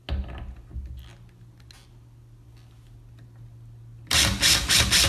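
Cordless drill with a Phillips bit on a screw in a metal closet rail: a short bump just after the start, then about four seconds in a rapid run of loud, even clicks, about four a second.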